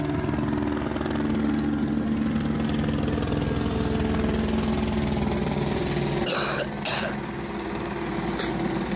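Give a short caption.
A helicopter flying low overhead.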